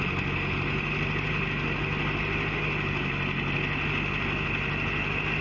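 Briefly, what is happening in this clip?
Vintage tractor engine running steadily under load as it pulls a plough through the ground.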